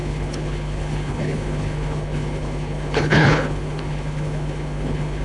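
Steady low electrical hum of a public-address system, with one short loud burst of noise about three seconds in and a couple of faint clicks.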